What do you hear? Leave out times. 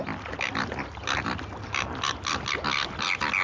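A flock of flamingos calling.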